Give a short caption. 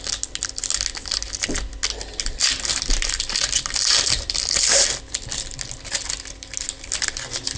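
Foil wrapper of a basketball trading-card pack being torn open and crinkled in the hands as the cards are slid out.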